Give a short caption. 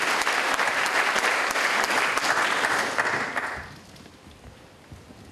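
Audience applauding.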